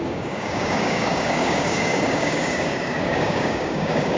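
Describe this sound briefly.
Long freight container trains passing at speed: a continuous loud rumble with the clatter of wagon wheels over rail joints.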